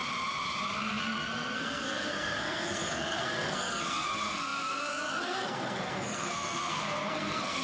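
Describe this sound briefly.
Nissan 200SX (S14 facelift) drift car sliding, its engine revving up and down repeatedly while the rear tyres skid and squeal.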